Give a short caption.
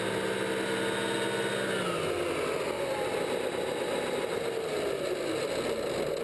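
Quarter-scale Vario Ecureuil RC helicopter's drive and rotor running steadily.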